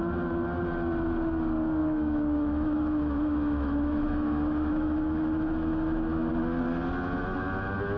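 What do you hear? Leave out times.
Honda CBR600RR inline-four sport bike engine at race pace, heard from onboard.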